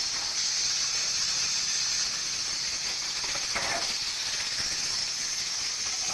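A loud, steady, high-pitched hiss that does not change, with a brief faint voice about three and a half seconds in.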